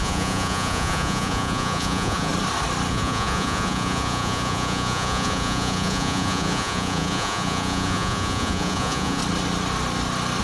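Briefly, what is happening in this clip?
Portable gasoline generator engine running steadily.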